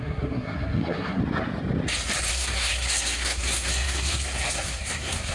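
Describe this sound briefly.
Rock-crawling Jeep's engine running low and steady as the Jeep creeps over a rock ledge.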